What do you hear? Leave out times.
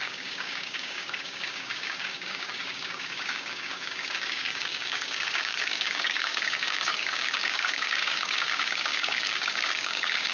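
Chicken fritters shallow-frying in hot oil in a skillet: a steady, dense crackling sizzle.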